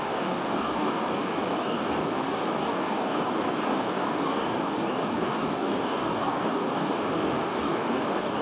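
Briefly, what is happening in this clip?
Steady rushing of river water at a weir, an even, unchanging noise.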